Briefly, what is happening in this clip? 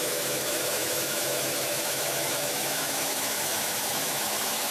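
Andegu shower head spraying a full stream of water into a clear plastic container: a steady hiss of spray and splashing water.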